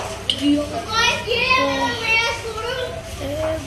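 Young children's voices chattering and calling out, high-pitched, busiest in the middle stretch.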